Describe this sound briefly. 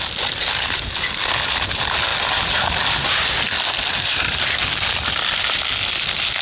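Packaging crinkling and rustling as it is handled, a dense run of small crackles.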